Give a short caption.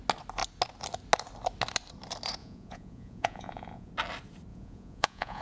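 Small enamelled metal calendar number plates clinking and clicking against each other as they are handled and gathered into a stack.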